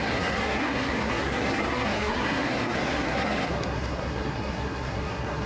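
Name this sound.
engine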